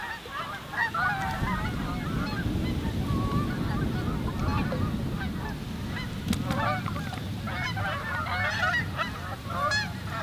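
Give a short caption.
Large flocks of Canada geese honking overhead in a constant, overlapping clamour of many calls.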